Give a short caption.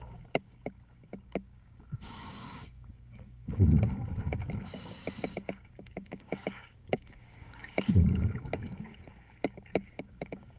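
Scuba diver breathing through a regulator underwater.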